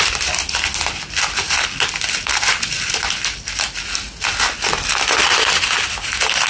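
Small plastic zip-lock bag of resin diamond painting drills crinkling as it is squeezed and rubbed between the fingers. Quiet, irregular crackles, a little denser about four and a half to five and a half seconds in.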